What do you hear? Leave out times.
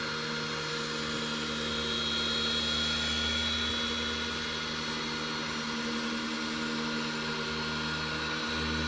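Corded electric dual-action car polisher running steadily, its foam pad working a cutting compound into car paint; the hum holds an even pitch with small shifts in level as the pad moves over the panel.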